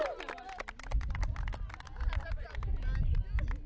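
Light, scattered clapping from a small group: irregular sharp claps throughout, over a low rumble and faint distant voices. A man's voice on a PA tails off at the very start.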